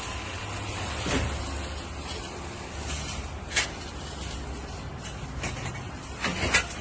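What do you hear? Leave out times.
Sharp knocks and clunks, about half a dozen spread out.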